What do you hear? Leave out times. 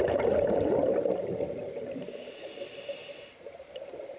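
Scuba diver breathing through a regulator underwater: a short high hiss on each inhale.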